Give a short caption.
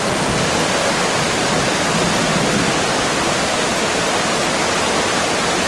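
A 30-metre waterfall falling in a walk-in aviary: a steady rush of water.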